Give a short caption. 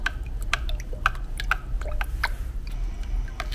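Plastic spoon stirring welan gum thickener into thin water in a plastic measuring cup.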